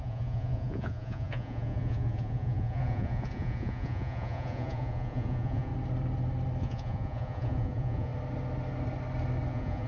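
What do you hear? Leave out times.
Fishing boat's engine running steadily with a low hum, and a few brief knocks from work on deck.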